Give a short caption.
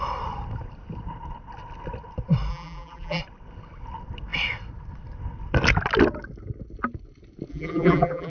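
Sea water sloshing and gurgling, with many scattered knocks and clicks.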